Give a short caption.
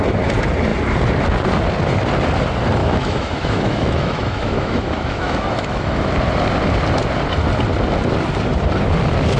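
Wind buffeting the microphone.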